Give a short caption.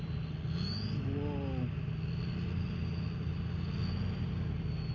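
Mega truck's engine pushing through deep water, running steadily under load.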